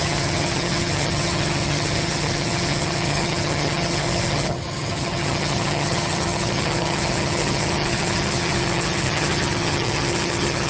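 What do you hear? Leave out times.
Large sawmill band saw running steadily with a deep hum as it saws through a trembesi (rain tree) log.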